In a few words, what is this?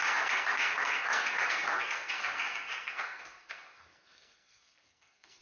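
applause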